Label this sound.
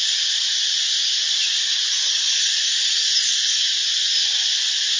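insects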